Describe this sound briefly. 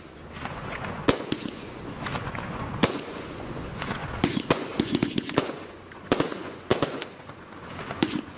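Multi-shot firework battery (Ornamental ORN-138 Mandril) firing shot after shot.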